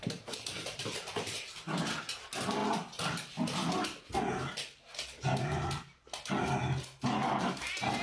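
A puppy growling in repeated short bursts while play-fighting with a cat.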